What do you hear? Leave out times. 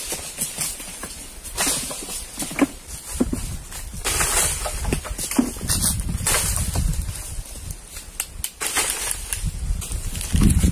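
Walnuts falling from a walnut tree as its branches are shaken, landing with irregular knocks and thuds in the grass and leaves, over a low rumble.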